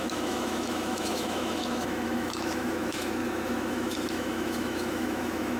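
Steady electrical hum with faint steady tones, broken by a few small, light clicks from hands handling a plastic battery charger.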